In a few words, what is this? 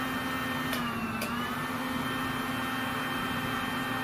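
electric motor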